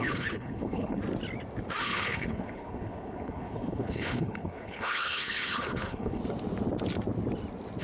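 Spinning fishing reel working, a mechanical ratcheting buzz that comes in about five short bursts, the longest and loudest a little after five seconds in.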